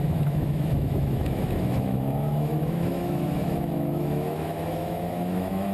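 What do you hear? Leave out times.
Euro Rod race car's engine running hard in a race, its pitch climbing as it accelerates and dropping as it lifts off, several times over. Heard from a camera mounted on the front of the car.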